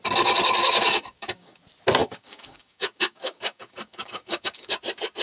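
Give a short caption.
A 5 mm brass rod clamped in a vise being worked by hand with a file and a hacksaw. Several long stretches of fast, even rasping strokes alternate with runs of short, separate strokes.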